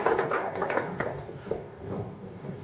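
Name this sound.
applause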